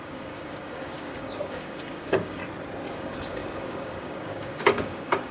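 Small birds at a wooden feeder: three sharp taps, one about two seconds in and two close together near the end, over a few faint, brief high chirps.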